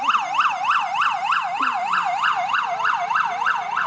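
Police car siren in yelp mode: a fast rising-and-falling wail, about four sweeps a second.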